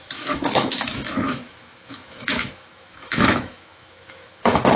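Irregular plastic clicks and rattles as a circuit board is worked loose from a stud finder's opened plastic housing, with a louder clatter near the end.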